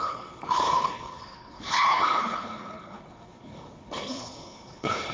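Pickleball rally: several sharp pocks of paddles hitting the plastic ball, each with a short ringing tail, the loudest about one and a half seconds in, echoing in a gymnasium.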